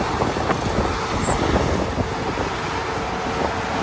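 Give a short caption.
Komatsu D51PX crawler dozer's diesel engine working under load, with the clank and rattle of its steel tracks as it pushes dirt.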